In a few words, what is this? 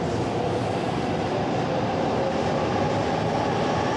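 city noise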